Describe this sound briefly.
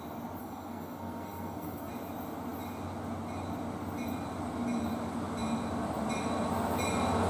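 Erie-heritage GP40PH-2B diesel locomotive pulling an NJ Transit commuter train into the station. The engine's drone grows louder as it approaches, while a regular bell-like ringing and evenly spaced wheel clicks over the rail joints run for the first two-thirds.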